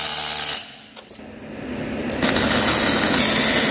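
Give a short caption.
MIG welding on heavy steel: a steady crackling, buzzing arc that stops and restarts several times.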